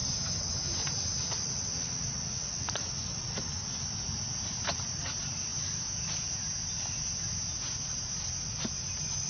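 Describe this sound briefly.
Insects droning steadily in a high, even chorus, with a few sharp knocks and scrapes of a spade blade biting into dry, stony soil.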